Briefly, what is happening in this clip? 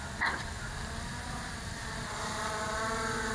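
MJX Bugs 3 quadcopter's brushless motors and propellers buzzing, the pitch wavering as it flies low.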